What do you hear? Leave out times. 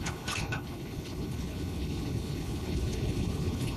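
Maple sap boiling down over a wood fire, a steady sizzling hiss.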